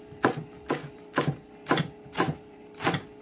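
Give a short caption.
Kitchen knife slicing banana blossom on a cutting board.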